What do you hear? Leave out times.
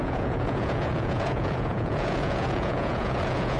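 Wind buffeting the microphone heavily, over the steady rumble of a wooden roller coaster train running along its track at speed.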